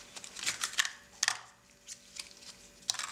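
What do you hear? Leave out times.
Small cosmetic containers (a nail polish bottle and lipstick cases) being handled and opened by gloved hands. Scattered sharp clicks and taps as they knock and set down, with brief rustling, over a faint steady hum.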